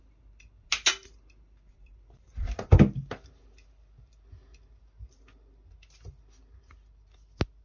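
A small bell on a cat toy jingling in short bursts, about three times, as cats bat at it, with a dull thump in the loudest middle burst. A single sharp click comes near the end.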